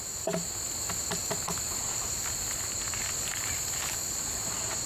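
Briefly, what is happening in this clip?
Hatchet blows on a fallen log's bark: a few single knocks.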